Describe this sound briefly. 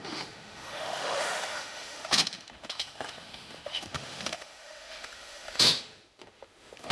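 Skateboard rolling on concrete, with a string of sharp clacks of the board and wheels hitting the ground, about eight over the stretch.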